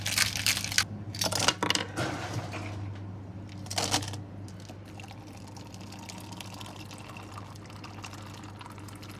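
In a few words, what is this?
drink shaker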